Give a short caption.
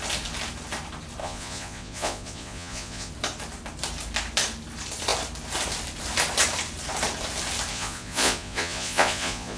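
Clear plastic wrapping on a small potted succulent crinkling and crackling as fingers work at it: irregular sharp crackles.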